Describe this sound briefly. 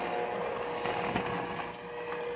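Electric hand mixer running steadily with a held motor whine as its beaters work butter into a crumbly mixture in a plastic bowl.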